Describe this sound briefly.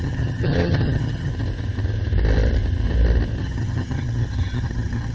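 Lamborghini Gallardo's V10 engine heard from inside the cabin at speed on track, its pitch rising and falling as it pulls through the gears, over steady road and wind noise.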